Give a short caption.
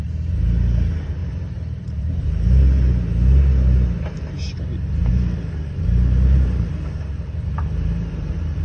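Jeep Wrangler TJ engine running at a steady pace as heard from inside the cab while crawling up a dirt trail.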